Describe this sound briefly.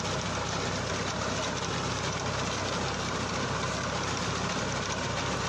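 Diesel engine of a 480 tractor running steadily under load as it drives a shaft-driven reaper cutting wheat.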